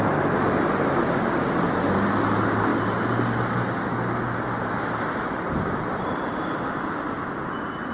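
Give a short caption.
Road traffic and a passing vehicle's engine.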